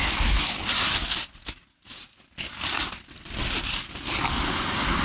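Wind buffeting the microphone and rustling of a waterproof jacket as a beach-casting rod and its multiplier reel are handled. The sound drops almost to silence for about a second near the middle, and a single sharp click follows shortly after.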